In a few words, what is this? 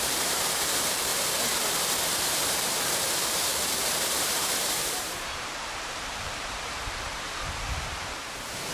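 waterfall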